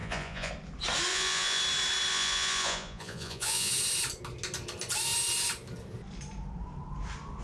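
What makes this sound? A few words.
cordless drill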